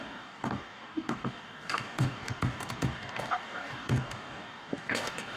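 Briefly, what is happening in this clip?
Irregular clicks and taps of a computer keyboard and mouse being operated, a dozen or more short clicks spread unevenly.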